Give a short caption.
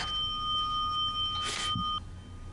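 Pencil scratching quickly on newspaper as a crossword is filled in.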